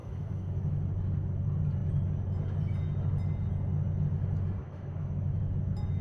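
A steady, low rumbling drone that dips briefly about four and a half seconds in, with faint light ticks and clicks over it.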